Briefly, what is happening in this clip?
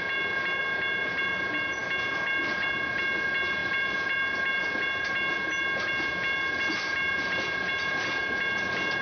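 Open hopper and gondola freight cars rolling past close by: a steady rumble of wheels on rail with faint clicks, over a steady high squeal of several held tones from the wheels on the curving track.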